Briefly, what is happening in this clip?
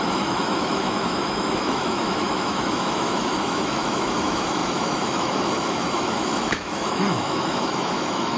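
Gas torch flame burning with a steady hiss.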